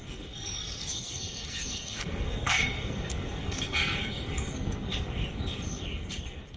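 Birds chirping over a steady outdoor background hum, with one sharp click a little before the middle.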